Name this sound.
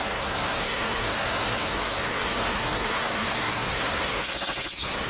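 parakeet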